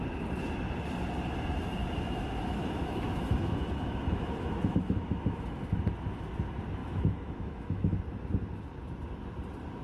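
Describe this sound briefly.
Seoul Subway Line 8 train running through a tunnel.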